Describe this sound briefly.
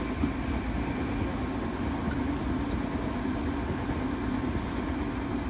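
JR 205 series electric train with inner-fan traction motors, heard from inside the car while running at speed: a steady rumble of wheels on rail with a motor hum, and fainter whining tones that drift up and down in pitch.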